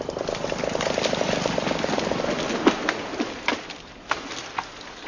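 An ash tree falling after being cut through at the base: a rising rush of branches and leaves, then a run of sharp cracks and snaps about halfway through as it comes down.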